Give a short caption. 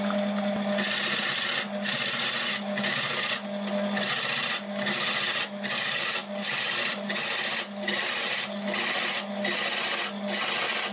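Wood lathe motor running with a steady hum while a turning tool cuts a large spinning log.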